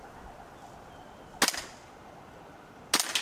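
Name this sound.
airsoft rifle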